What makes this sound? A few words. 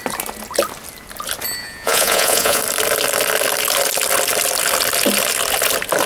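water splashing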